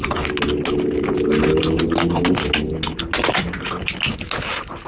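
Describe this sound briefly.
Close-miked wet eating sounds: chewing, lip smacking and slurping of chicken and gravy-soaked rice eaten by hand, with many sharp mouth clicks.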